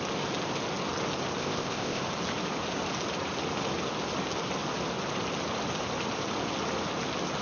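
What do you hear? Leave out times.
Steady rain falling on water: an even hiss of countless drops that holds the same strength throughout.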